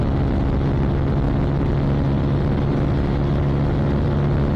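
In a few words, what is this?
motorcycle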